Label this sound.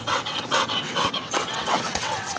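dog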